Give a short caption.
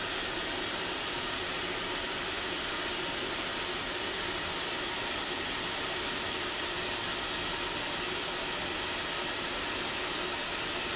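Steady roar of Oertli forced-draught natural-gas burners firing steam boilers, a constant blowing rush with faint steady tones over it.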